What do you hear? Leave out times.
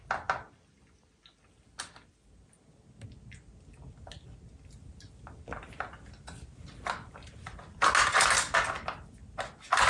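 A puppy nosing and pushing the plastic covers and sliders of a Dog Brick treat-puzzle toy on a tile floor and eating the kibble from it: scattered light clicks and taps.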